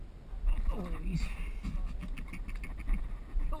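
A short vocal exclamation about a second in, then a run of light clicks at about five a second, and a brief voice again near the end.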